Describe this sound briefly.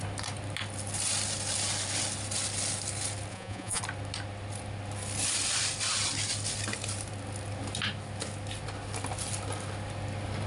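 Clear plastic bag crinkling and rustling in several spells as fried fish-ball crackers are tipped from it into a bowl of soup, with a few sharp clicks and taps. A steady low hum runs underneath.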